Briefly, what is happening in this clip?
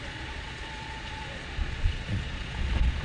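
Steady rain falling.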